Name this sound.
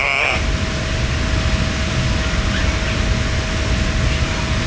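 bird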